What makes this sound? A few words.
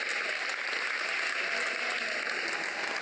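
crowd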